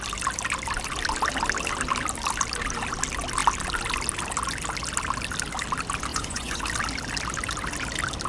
Skwer H. C. Hoovera, Krakowskie Przedmieście, Warszawa, Pologne - Fontanna Skwer Herbeta C. Hoovera
Fontanna Skwer Herbeta C. Hoovera
Warsaw, Poland, 14 August, ~15:00